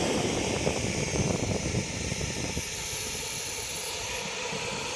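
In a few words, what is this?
model jet engine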